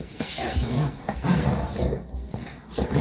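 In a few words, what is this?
dog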